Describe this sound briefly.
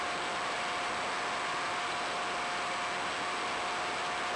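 The electric pusher motor and propeller of a Multiplex Easystar model plane running at steady throttle. It makes a constant whine over a loud, even rush of air and hiss.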